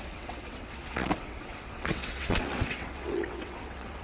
Sound effects > Human sounds and actions
MASTURBATION AMATEUR
MASTURBATE MY WET PUSSY there is only sound but very exciting for you I'm really excited that you're listening to me masturbate on the phone in secret. I AM A VIRGIN Big Tits,Masturbate,masturbated Masturbation,PussyShaved,Pussy,Sucking,Solo,Real Orgasm,amateur
amateur, masturbation, orgasm, pussy